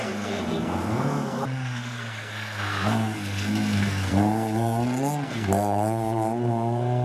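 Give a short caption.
Honda Civic rally cars' four-cylinder engines revving hard on a snowy stage, in several passes joined by cuts.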